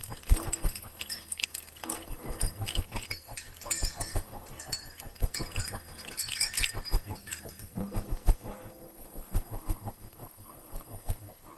excerpt of KODAMA session in the woods north of La Pommerie
france